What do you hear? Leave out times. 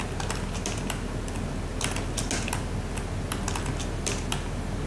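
Computer keyboard keystrokes, irregular scattered clicks with short pauses between, as code is edited line by line. A steady low electrical hum runs underneath.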